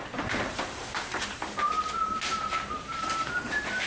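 A person whistling a few held notes at nearly one pitch, starting about halfway in and stepping slightly higher near the end. Scattered knocks from a door and footsteps sound around it.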